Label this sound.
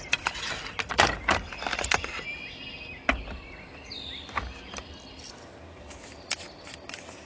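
handling noise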